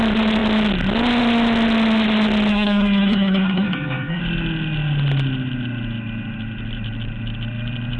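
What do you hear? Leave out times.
Sport motorcycle engine heard from an onboard camera at speed.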